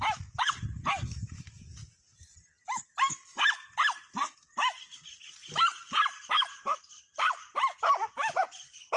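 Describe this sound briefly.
Several dogs barking and yipping in rapid, high-pitched, excited bursts as they dig into a burrow after a snake.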